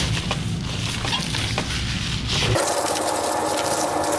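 Paper towel rubbing and rustling over a glass decanter as it is wiped clean, with light scrapes and taps of the glass being handled. The low background hum drops out abruptly about three seconds in, leaving a faint steady whine.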